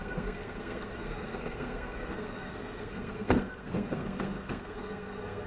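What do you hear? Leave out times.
Electric motor and geared drivetrain of a scale RC crawler, an Element Enduro Trail Runner, whining steadily as it drives the trail, picked up by a camera mounted on the truck.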